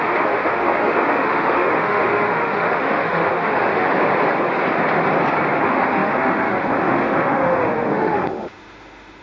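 Rack railway train moving off and away, a steady dense running noise. The sound cuts off suddenly about eight and a half seconds in, leaving only a faint low hum.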